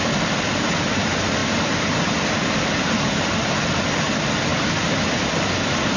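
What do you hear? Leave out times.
Steady rushing of a shallow stream flowing over rocks, an even noise with no breaks.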